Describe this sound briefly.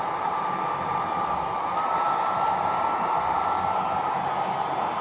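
Electric blow dryer running steadily, blowing a wet dog's fur dry after its bath.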